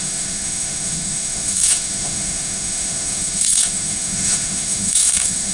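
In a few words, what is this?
knife cutting herbs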